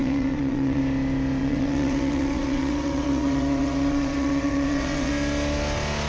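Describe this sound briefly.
Race car engine running hard, heard on board at racing speed.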